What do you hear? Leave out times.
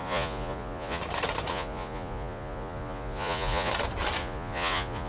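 Hands handling a folding metal twig stove and gear on the forest floor.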